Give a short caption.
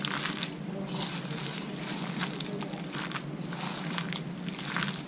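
A hand squeezing and kneading sliced onions with gram flour (besan), spices and a little water in a bowl.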